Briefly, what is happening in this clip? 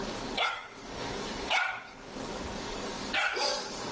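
Golden retriever puppy barking.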